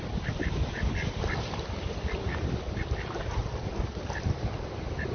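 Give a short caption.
Domestic ducks quacking in quick runs of short calls as they walk away, over a steady low rumble.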